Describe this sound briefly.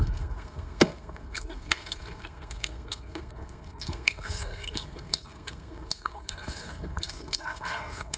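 Close-miked eating of braised pork trotter: chewing and lip-smacking with many sharp, irregular mouth clicks.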